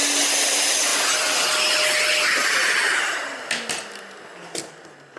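Festool plunge router running loudly, then switched off about three seconds in and spinning down. A few clicks follow as it winds down.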